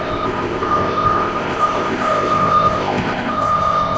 L'Aquila, Piazza Duomo - 2017-05-22 12-Piazza Duomo
L'Aquila AQ, Italy, 22 May 2017